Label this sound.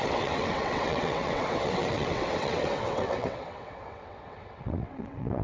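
passenger train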